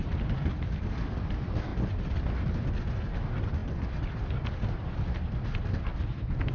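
Wind buffeting the microphone while riding a trail: a steady deep rumble, with scattered small clicks and rattles from the ride.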